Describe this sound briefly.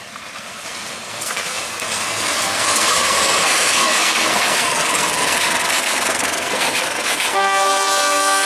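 A CC201 diesel-electric locomotive hauls a passenger train past at speed, and its noise swells as it approaches.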